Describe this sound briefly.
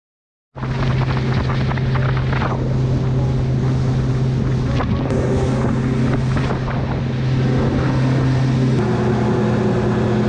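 300-horsepower outboard motor running at speed: a steady engine drone with wind on the microphone.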